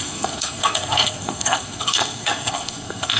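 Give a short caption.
A steel spoon scraping and clinking inside a small steel tadka pan as the hot ghee tempering is poured out onto spinach gravy, with a faint sizzle underneath. There are about five sharp clinks, spread irregularly.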